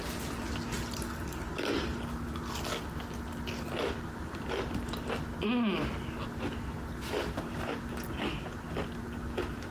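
Close-up chewing and biting of hard-shell tacos, with sharp crunches about one and a half and three and a half seconds in and several smaller crunches later. A brief voiced hum from the eater comes about five and a half seconds in.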